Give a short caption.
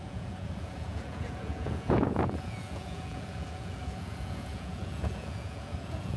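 Steady low rumble of a motorised tricycle riding along a road, heard from inside the cab, with a faint steady hum and a few short knocks from the cab as it goes.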